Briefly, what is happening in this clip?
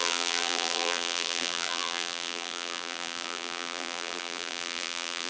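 Model railway trains running on the layout: a steady rolling hiss, with a few sharp clicks.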